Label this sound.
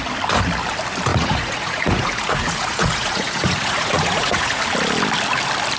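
footsteps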